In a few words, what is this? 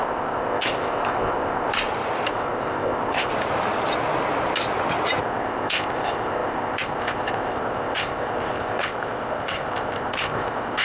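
knocking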